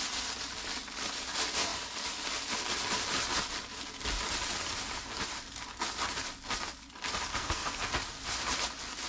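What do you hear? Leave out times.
Plastic oven bag rustling and crinkling continuously as it is handled and filled, with a couple of brief lulls.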